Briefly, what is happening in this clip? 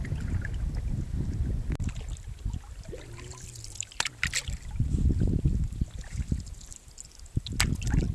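Canoe being paddled on open water.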